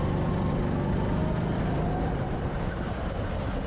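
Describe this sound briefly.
Go-kart engine heard from the driver's seat, running hard and steady, its pitch climbing several times as the kart accelerates down the straights and falling back between.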